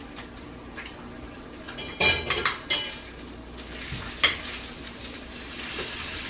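Bacon sizzling in a cast iron frying pan, the sizzle growing a little louder as the strips are turned. A short clatter of utensil on pan comes about two seconds in, and a single click follows about four and a half seconds in.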